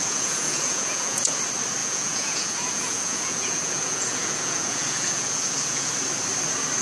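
A steady, high-pitched drone of insects runs throughout. A single sharp click comes about one and a half seconds in, and a smaller one near the end.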